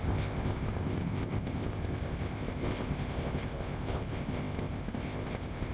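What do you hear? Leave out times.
Steady road and wind noise from a car driving at highway speed: a low tyre-and-engine rumble under a rush of wind.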